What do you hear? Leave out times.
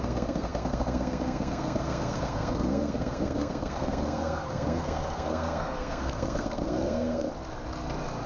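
Enduro dirt bike engine heard up close from the bike being ridden, its revs rising and falling over and over as it is worked along a tight dirt trail.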